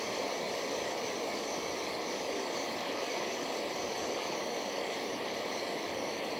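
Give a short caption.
Gas blowtorch flame burning with a steady roar, heating a small crucible to melt down silver.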